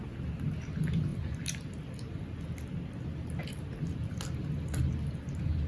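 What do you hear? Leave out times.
Chewing and short wet mouth clicks of a man eating rice and curry by hand, over a steady low rumble of heavy rain.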